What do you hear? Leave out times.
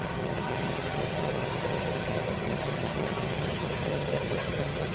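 A BNSF freight diesel's multi-chime air horn sounds several blasts for a road crossing, the pitch dropping on the last long blast as the locomotive passes.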